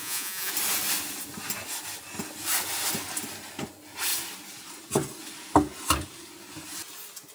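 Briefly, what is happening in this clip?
Cookware and tableware being handled on a wooden table: scattered knocks, clinks and rubbing as a bamboo steamer, its lid and a plate are moved and set down.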